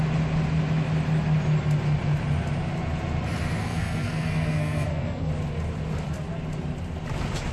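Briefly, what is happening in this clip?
Scania L94UB bus's diesel engine heard from on board, running under load as the bus drives.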